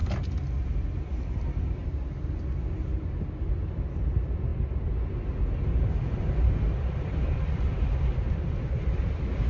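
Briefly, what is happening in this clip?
A car being driven, heard from inside the cabin: a steady low rumble of engine and road noise.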